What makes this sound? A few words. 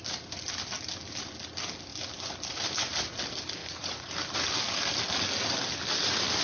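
wrapping paper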